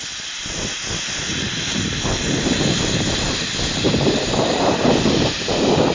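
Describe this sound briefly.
Prussian P8 steam locomotive getting under way, steam hissing loudly and steadily from its open cylinder drain cocks.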